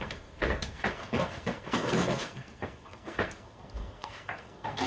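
A Dalmatian eating from its food bowl: irregular chomping and crunching of dry kibble and meat cubes, several bites a second.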